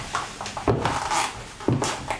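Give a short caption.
Silky satin dress fabric rustling and swishing as hands rub over it and the wearer turns, with a few short soft thumps mixed in.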